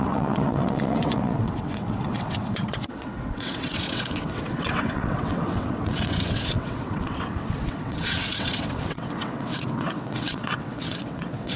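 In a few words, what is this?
hand auger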